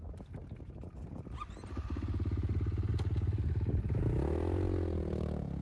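Four-stroke Husqvarna motocross bike's engine running, coming in loud about one and a half seconds in. Around three and a half seconds in it is revved, pitch rising and falling as the bike pulls away, then drops back.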